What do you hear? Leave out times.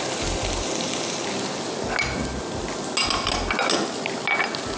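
Sliced onions frying quietly in oil with a steady sizzle. Over it come sharp metal clinks and knocks from a steel strainer and bowl being handled.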